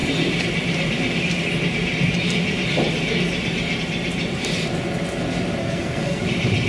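Steady hum and hiss of a quiet auditorium, with a few faint knocks from movement on the stage floor.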